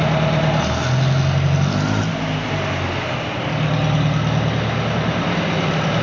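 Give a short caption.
1961 John Deere 3010's four-cylinder 3.3-litre gas engine idling steadily.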